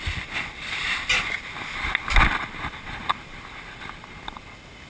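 Knocks and scuffing on a camera as a dog noses at it right against the lens, with scattered taps and one loud bump about two and a half seconds in.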